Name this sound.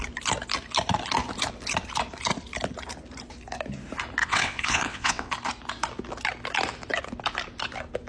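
dog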